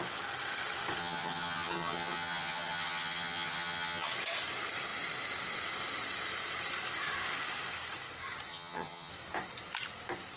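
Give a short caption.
Food sizzling in a pan as it is stirred.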